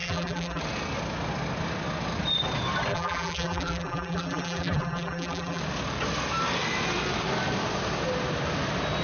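Railroad passenger coaches in a coupling and switching move: a steady low rumble with several sharp metallic clanks between about two and a half and four and a half seconds in, the last of them the loudest.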